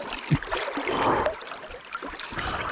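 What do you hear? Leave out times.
River water splashing around a wading angler.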